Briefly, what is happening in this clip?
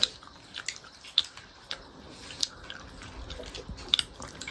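Eating rice and meat curry by hand from a steel plate: scattered small clicks and taps of fingers on the plate, with chewing and mouth sounds.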